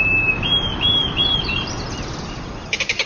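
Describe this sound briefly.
Outdoor wildlife ambience fading in: a bird's short whistled notes.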